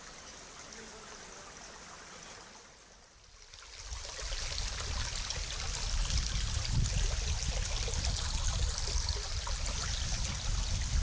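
Water of a stream running, turning much louder about three seconds in, with a deep rumble underneath.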